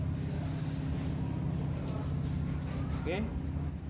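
A steady low machine hum runs throughout, with faint rustling over it.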